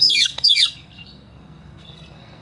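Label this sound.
parakeet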